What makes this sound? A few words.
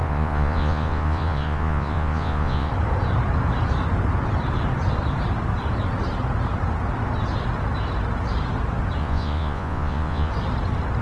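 outdoor ambience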